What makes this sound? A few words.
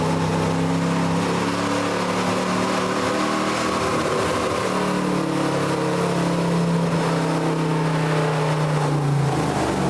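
V8 engine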